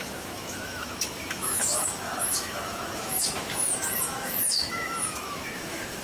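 A quick run of about eight very high-pitched chirps from a small animal, each one rising and falling, starting about one and a half seconds in and stopping a little past five seconds. A faint steady high whine runs under them.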